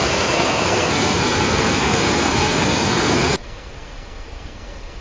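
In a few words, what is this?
creek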